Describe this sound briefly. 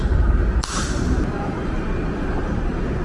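Subway station concourse ambience: a steady low rumble.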